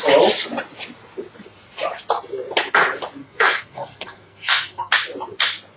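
Table tennis players between points: a short breathy burst at the start, then a string of about seven irregular sharp taps and knocks.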